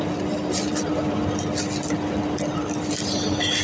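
A steady low hum with a few faint, soft clicks from the membrane keys of a Schneider EOCR motor protection relay being pressed to step through its settings.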